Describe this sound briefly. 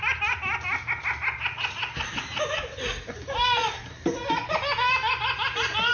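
Baby belly-laughing in long runs of rapid, high-pitched ha-ha pulses.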